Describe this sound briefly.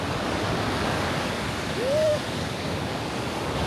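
Surf washing onto a beach, with wind buffeting the microphone.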